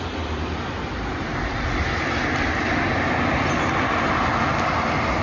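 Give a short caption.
A car driving up the road and approaching.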